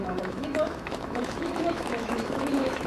Lithuania, Utena, firefighter's day - firefighter's day
honouring firemen on Firefighter's Day
Utena district municipality, Lithuania, 4 May 2012, 10:30